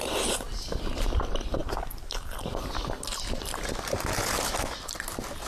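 Close-miked eating of a soft mango-topped mousse: wet mouth and chewing sounds with many short clicks, and a spoon scraping in the cup about four seconds in.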